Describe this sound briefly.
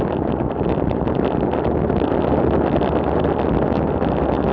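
Steady wind rush over the microphone of a camera on a road bike descending fast, at about 45 to 60 km/h.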